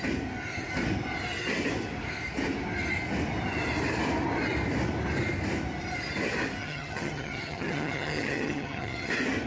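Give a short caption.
Fast double-stack intermodal freight train passing close by, its wheels clattering over the rail joints in a quick, steady rhythm.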